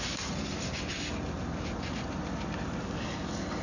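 A few faint, brief paper rustles in the first second or so, from a strip of newsprint laid onto the marbling size along the edge of the tray to draw the paint to the edge.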